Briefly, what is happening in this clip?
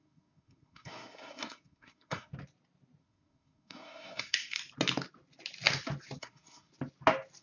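Hands opening a cardboard trading-card box and tearing into a crinkly plastic pack wrapper: scattered rips, crinkles and cardboard taps.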